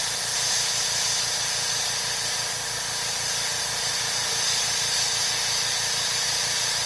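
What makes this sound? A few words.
airbrush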